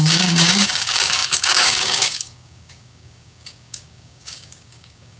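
A thin translucent sticker sheet crinkling and rustling as it is handled, with a sharper crackle about one and a half seconds in. The rustling stops about two and a half seconds in, leaving only a few faint taps.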